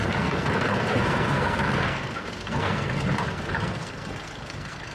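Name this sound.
truck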